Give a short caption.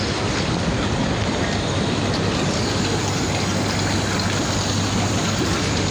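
Steady splashing and rushing of pond water from a fountain jet bubbling up through the surface of a koi pond.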